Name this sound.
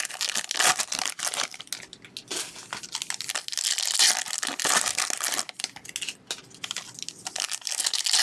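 card pack wrapper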